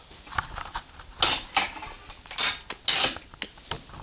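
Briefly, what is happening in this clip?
Handling noise from the camera being picked up and moved: a string of knocks, clicks and rubbing.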